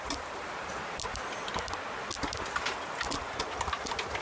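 Handling noise: scattered light clicks and taps at uneven intervals from tools and the hand-held camera being moved about, with two sharper knocks about a second in and a little past three seconds.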